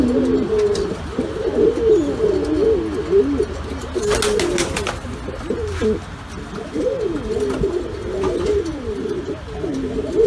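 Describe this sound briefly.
Domestic buchona pouter pigeons cooing almost without a break, a low warbling coo. A few short sharp knocks break in now and then.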